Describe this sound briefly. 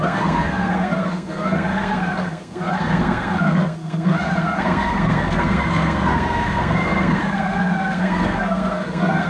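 Handi Quilter Simply Sixteen quilting machine stitching, its motor hum and whine rising and falling in pitch as the stitching speed changes.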